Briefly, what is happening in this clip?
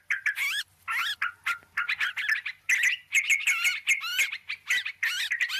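Yellow-vented bulbuls (trucuk) chattering noisily in a dense run of quick, bubbly calls.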